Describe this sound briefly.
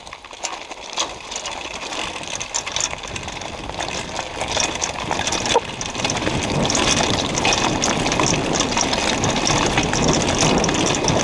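Mountain bike riding fast down a loose gravel trail, heard from a camera on the rider: wind rushing over the microphone and tyres crunching over stones, with rattling from the bike.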